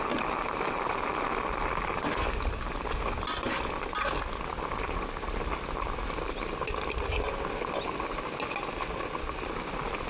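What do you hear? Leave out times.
A pot of pork and winter melon soup boiling, bubbling steadily.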